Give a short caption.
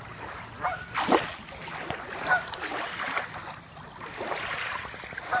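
Small waves lapping and splashing irregularly against the shore, with short, repeated calls of a water bird throughout.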